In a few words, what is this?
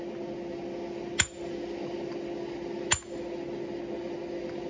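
hammer on chisel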